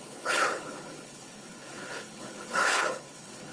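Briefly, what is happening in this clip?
A man breathing hard while doing crunches.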